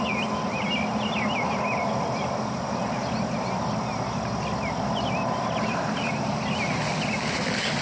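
Open-field ambience: birds chirping over a steady background of outdoor noise. Near the end, irregular rustling comes in, like someone running through tall grass.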